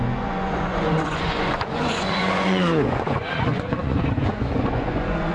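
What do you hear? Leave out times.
Rally cars' engines at full throttle.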